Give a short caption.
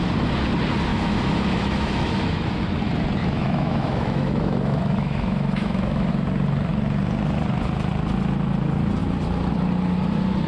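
Rental go-kart engine heard from onboard at racing speed, running continuously with its note drifting up and down through the corners.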